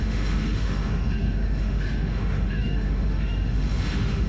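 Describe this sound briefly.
Norfolk Southern SD70IAC diesel locomotive sounding its air horn in the grade-crossing pattern of long, long, short, long.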